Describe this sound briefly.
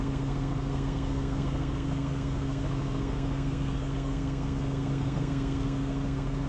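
Helicopter in flight: a loud, steady drone of engine and rotor with a constant low hum.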